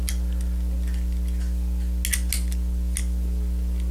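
A few sharp metal clicks of an open-end wrench on a pulley's nylon lock nut and bolt: one near the start, three in quick succession a little past two seconds in, and one more shortly after, over a steady low hum.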